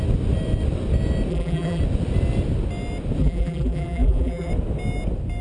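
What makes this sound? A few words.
variometer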